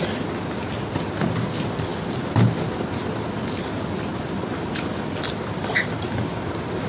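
Eating by hand from a steel plate: fingers mixing and scooping rice on the metal, with faint scattered clicks, a sharper knock about two and a half seconds in, and light ticks and chewing as a handful is eaten near the end.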